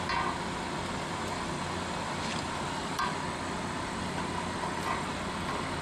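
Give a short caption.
Steady whirring hum of a Makita cordless job-site fan running, with a few light clicks and knocks as condenser fan blade parts are handled.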